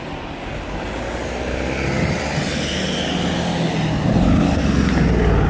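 A motor vehicle approaching and passing on the street: engine hum and tyre noise grow louder, loudest about four seconds in.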